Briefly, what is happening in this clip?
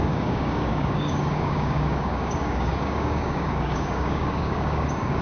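Steady low rumble of road traffic and engines in an urban lot.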